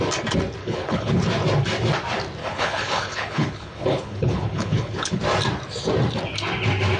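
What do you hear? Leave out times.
Close-miked hand-eating sounds: fingers mixing and squeezing rice with sambal and tearing fried chicken, alternating with chewing and lip smacks, as an irregular run of wet clicks and rubs.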